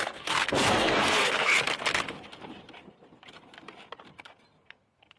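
A truck-and-car collision heard from inside the cab: a loud crash of crunching impacts and flying debris for about three seconds, then scattered clinks and rattles that die away.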